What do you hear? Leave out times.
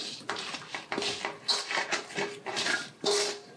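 A spoon scraping wet chopped green tomatoes and onions out of a large stainless steel bowl into a crock pot: a string of short scrapes and squelching slides, with a faint ringing tone from the bowl on the later strokes.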